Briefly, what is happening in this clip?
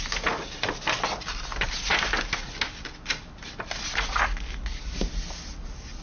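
Paper rustling as a model kit's instruction booklet is opened, its pages turned and pressed flat by hand: a string of short rustles.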